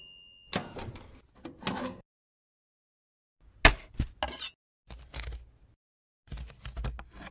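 A toaster oven's timer bell rings once at the start, then a metal baking tray clatters as it is taken out and set down, the hard plastic pieces and bottle caps on it clinking and crackling in several short bursts.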